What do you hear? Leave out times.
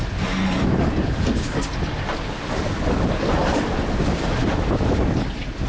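Strong wind buffeting the microphone over a rough sea, with waves breaking and slapping against a small boat's hull.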